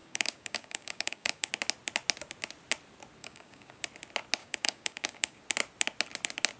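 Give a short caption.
Long natural fingernails tapping fast and lightly on the plastic lid of an eyeshadow palette: a rapid, irregular run of sharp clicks with short light scratches mixed in.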